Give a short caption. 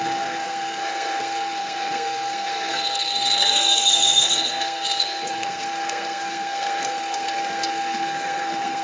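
Metal lathe running with a steady whine while an adjustable reamer set to 1/4 inch cuts through a phosphor bronze bush.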